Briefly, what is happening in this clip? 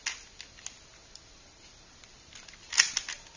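Plastic pieces of a QJ Super Square-1 puzzle cube clicking as its layers are turned by hand: faint scattered clicks.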